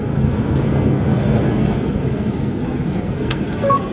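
Steady background din of a busy indoor hall, with a short high beep near the end as a button on a meal-ticket vending machine is pressed.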